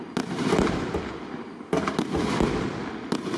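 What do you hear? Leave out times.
A 1-inch, 25-shot consumer firework cake firing.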